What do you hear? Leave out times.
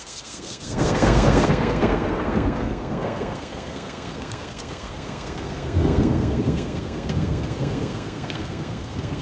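A small metal block rubbed back and forth on sandpaper laid flat, a steady rasping of quick, even strokes as its sides and edges are smoothed to 600 grit.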